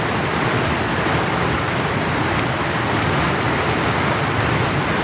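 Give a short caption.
Rushing water of a rocky mountain stream.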